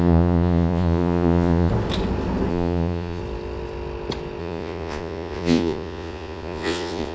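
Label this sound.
motor vehicle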